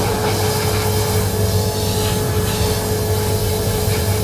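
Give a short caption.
Hot-water pressure washer lance spraying a truck, a steady hiss of high-pressure water over a constant mechanical hum with a steady tone.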